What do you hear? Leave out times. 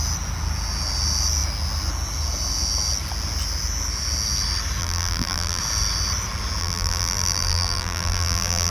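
Insects chirping in a steady, regular pulsing trill, over a continuous low rumble.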